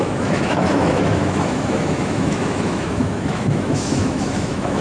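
Automated pneumatic box-folding machine running: steady mechanical clatter with a few knocks, and a short hiss about four seconds in.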